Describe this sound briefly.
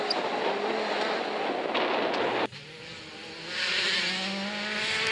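Rally cars flat out on a gravel stage, including a Renault Clio and a Citroën DS3. Their engines rev hard through the gears, the pitch climbing and dropping at each upshift. Three separate passes cut one after another, with one engine's pitch falling sharply as it lifts off and goes by.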